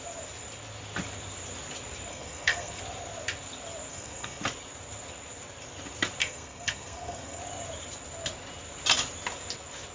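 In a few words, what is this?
birds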